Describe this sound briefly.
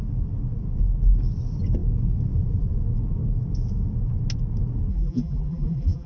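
Steady low rumble of a moving car heard from inside the cabin, with a few faint scattered ticks and a couple of brief louder bumps.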